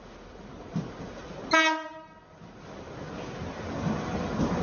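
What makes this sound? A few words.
train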